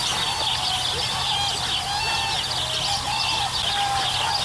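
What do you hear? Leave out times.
A flock of birds calling together.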